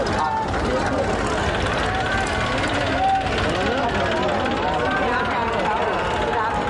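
Many people's voices talking and calling out over one another, as in a crowd, over a steady low rumble of vehicle engines such as the tractor pulling a procession float.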